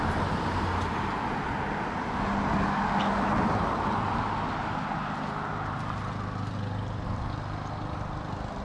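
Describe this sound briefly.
Steady road traffic on a city street, cars passing one after another with their engines and tyre noise.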